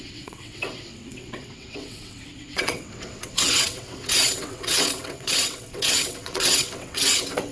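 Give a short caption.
Ratchet wrench clicking in quick runs with short pauses as the pinion nut is tightened on the Dana 30 front differential's yoke, drawing the pinion back down into the housing.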